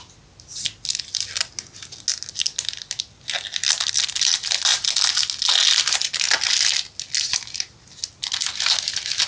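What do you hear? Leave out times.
Plastic lollipop wrappers, a cellophane bag among them, crinkling and rustling as they are pulled off by hand.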